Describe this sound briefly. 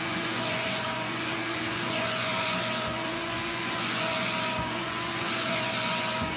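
Ridgid 12-gallon wet/dry shop vacuum running steadily with a motor whine, its hose wand pushed back and forth over a rug picking up debris.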